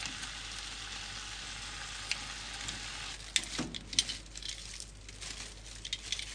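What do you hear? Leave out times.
Marinated beef frying in a ceramic nonstick frying pan: a steady sizzle with sharp clicks of tongs turning the meat.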